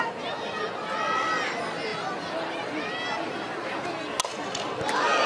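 Softball crowd chatter and shouting fans, then a sharp crack of a bat hitting the ball about four seconds in, and the crowd's voices swell as the ball goes foul toward the dugout.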